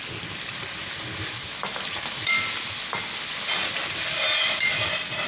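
Tomato-and-spice masala sizzling in hot oil in a metal karahi as it is fried down (bhuna), while a wooden spatula stirs and scrapes through it. A few sharp knocks of the spatula on the pan come through, with the scraping loudest near the end.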